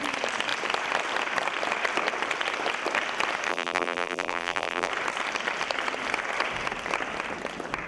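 Audience applauding: dense clapping that holds steady, then dies away near the end.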